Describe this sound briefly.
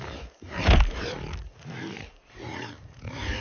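Wild boar growling and grunting in a string of short, rough calls.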